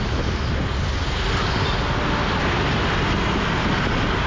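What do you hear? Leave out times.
Road traffic noise: a steady low rumble of vehicles and tyres on a busy road.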